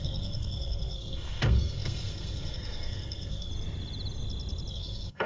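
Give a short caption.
Night ambience heard from inside a parked car: a steady low rumble under a high, even chirring.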